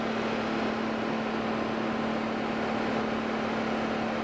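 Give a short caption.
Electric blower fan starting: a few light clicks.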